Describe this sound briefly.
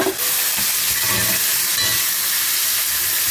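Grated coconut, dried red chillies and spices roasting in a cast-iron pan for a sambar masala.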